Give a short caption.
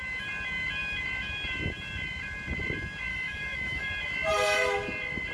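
Level-crossing warning bells ring continuously over the low rumble of an approaching electric suburban train.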